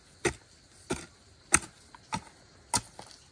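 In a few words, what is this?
chopping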